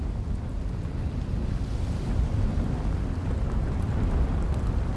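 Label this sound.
volcano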